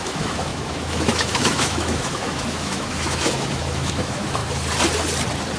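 Steady low hum of a boat engine running, under wind and water noise, with a few light taps.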